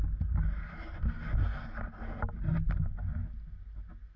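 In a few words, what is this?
microphone noise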